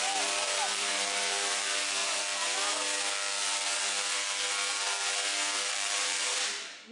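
A large Tesla coil firing, about 3.5 million volts throwing arcs through the air, giving a steady buzzing crackle with an even pitched hum. It cuts off suddenly near the end.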